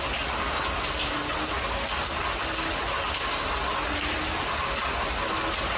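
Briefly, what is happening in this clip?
Heavy rain falling steadily on a concrete yard and trees, an even hiss with scattered close drips.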